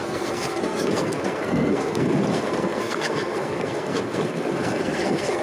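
E-bike rolling over a cracked, block-jointed concrete farm track: steady tyre and road noise with scattered light rattles and knocks from the bike.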